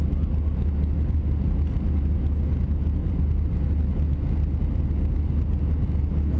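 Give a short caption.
Steady low rumble of an Airbus A320-200 in its climb after takeoff, heard inside the cabin: engine and airflow noise.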